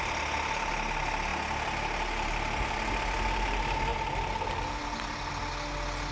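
Diesel engine of a fire truck idling steadily: a continuous low rumble with a thin, steady hum above it.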